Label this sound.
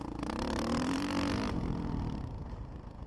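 dirt bike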